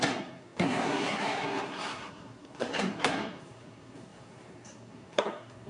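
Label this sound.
cocktail shaker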